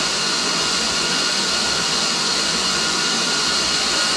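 Steady, even hiss of background noise, with no crackle or clicks.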